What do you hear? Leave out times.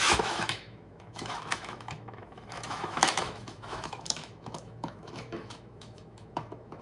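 Cardboard box and packaging inserts handled by hand as a toy truck is unpacked: irregular rustling, scraping and clicking, with a few sharper knocks.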